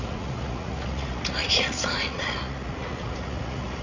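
A brief breathy, whispered human sound about one and a half seconds in, over a low steady hum.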